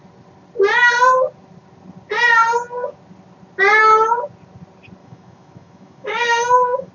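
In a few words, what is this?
kitten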